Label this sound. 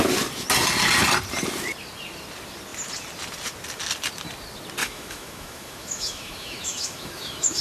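hoe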